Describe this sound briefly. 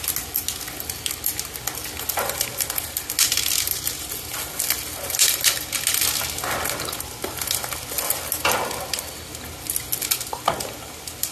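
Budgerigars eating from a millet spray: faint, irregular clicks and crackles of beaks husking the seeds, with light rustling of the spray.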